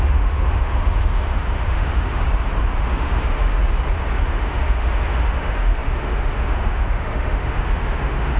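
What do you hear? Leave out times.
Boeing 787 Dreamliner's jet engines at takeoff thrust as the airliner rolls down the runway: a loud, steady, deep rumble with a hiss above it.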